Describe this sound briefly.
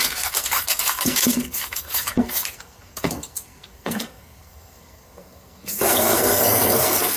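Trigger spray bottle squirting fruit-and-vegetable wash onto potatoes, many quick squirts in a row.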